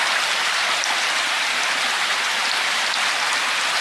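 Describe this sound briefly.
Light rain falling steadily: an even hiss with scattered small drop ticks.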